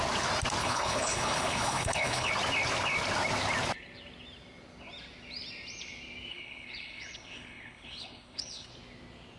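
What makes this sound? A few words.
birds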